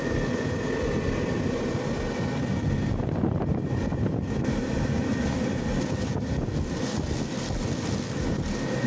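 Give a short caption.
A machine running steadily: a constant whirring noise with a thin, high, steady whine over it.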